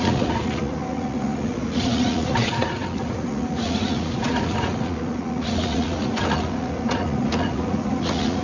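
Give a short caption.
John Deere 1270G harvester running steadily, its engine and hydraulics giving a low rumble with a steady whine, broken by about a dozen short bursts of noise as the harvester head grips and works the logs.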